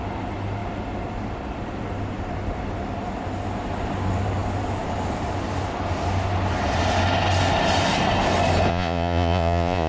Escher Wyss, Zürich, Sound and the City - Sound and the City #27
Schizophone Vielfalt widersprüchlicher Klänge: Tram, Zug, Flugzeug, Autos, Brunnen, Grillen... Der Ort zwischen Schrebergärten, Fragmenten des geplanten Parks, einer ins Nirgendwo führenden Fussgängerbrücke und Baustellen ist um diese Zeit menschenleer. Ein tiefer, elektrisch gefärbter Drone ist nicht ortbar, teilweise vielleicht von der vielbefahrenen Pfingstweidstrasse stammend. Grillen sowie ein isoliet dastehender Brunnen werden vom Fade-in und Fade-out eines Zuges (links), eines Trams (rechts) sowie eines Flugzeugs (oben) maskiert.
Art and the City: Paul McCarthy (Apple Tree Boy Apple Tree Girl, 2010)